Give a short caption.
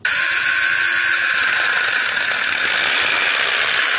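Homemade electric chainsaw, a 775 DC motor driving a chain round a bar, running at speed and cutting through green branches and a log: a high, steady whine with the rasp of the chain in the wood. It breaks off briefly a few times.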